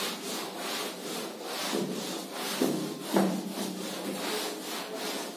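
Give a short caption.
Whiteboard being wiped clean with an eraser.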